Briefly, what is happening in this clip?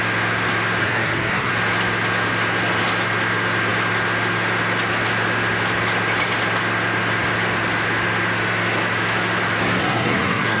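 Steady engine and road drone heard inside the cabin of a moving tour vehicle, with a constant low hum.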